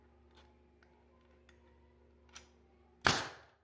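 MTX pneumatic pin nailer firing once, a sharp burst about three seconds in, after a few faint clicks. The nailer was not rested squarely on the hardwood, so the 40 mm pin failed to drive in and struck off with a spark.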